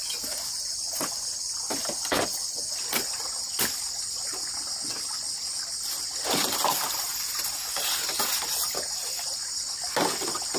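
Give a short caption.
A steady, high insect chorus.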